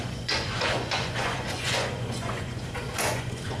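Scattered light clicks and knocks of people handling things, about five in all, the loudest a little after three seconds in, over a steady low room hum.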